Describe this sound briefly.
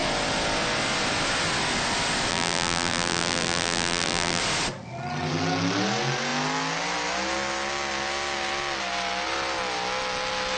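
Pulling tractor's engine running loud and steady.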